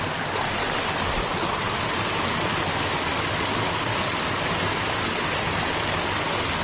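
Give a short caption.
Steady rushing of a mountain brook as a small cascade pours over rock ledges into a plunge pool.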